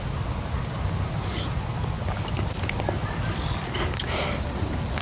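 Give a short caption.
A cow mooing.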